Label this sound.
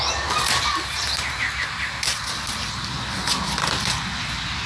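bird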